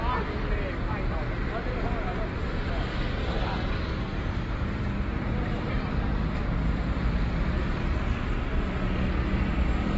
Zhonghua Rd., Taitung - Intersection
Traffic Sound, Binaural recordings, Zoom H4n+ Soundman OKM II